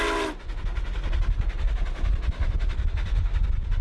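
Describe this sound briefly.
Steam locomotive whistle of Union Pacific 844 sounding a chord of several tones in three long blasts.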